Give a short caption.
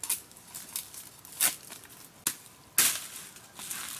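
Dry bamboo leaves and sticks crunching and snapping as they are trodden on and handled. The sound is a string of sharp cracks with a few louder snaps and short bursts of rustling crackle.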